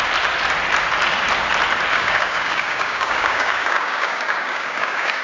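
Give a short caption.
Audience applauding.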